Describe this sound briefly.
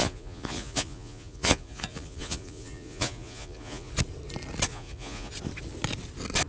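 A small shovel digging in sandy soil.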